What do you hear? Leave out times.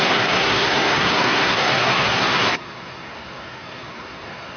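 Rushing water of a mountain stream tumbling down rocky cascades, a loud, steady rush.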